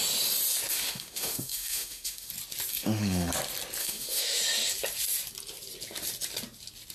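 A clear plastic bag crinkling and rustling as it is opened and handled. A short, low vocal sound with a falling pitch comes about three seconds in.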